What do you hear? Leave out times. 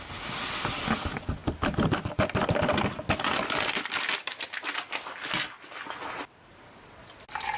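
Orange drink powder poured from its pouch into a drinking glass, water poured in, and the drink stirred, with a spoon clicking and knocking against the glass many times.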